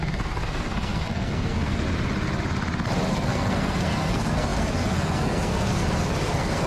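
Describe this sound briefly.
Military helicopter at close range: loud rotor wash and engine noise buffeting the microphone.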